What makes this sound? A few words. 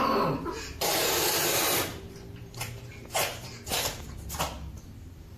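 cat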